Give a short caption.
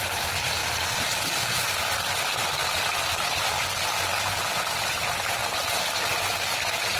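Fish pieces frying in hot oil in a steel kadai.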